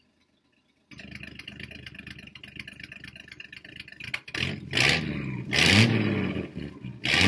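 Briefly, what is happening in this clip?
Old six-cylinder engine of a Ford pickup with a homemade exhaust cutout, idling steadily.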